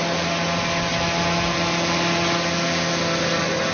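Homemade hovercraft's small gas engines running steadily at high speed: a backpack leaf blower giving lift and a weed-whacker engine spinning an airplane propeller, a loud, even engine-and-propeller noise with a steady hum.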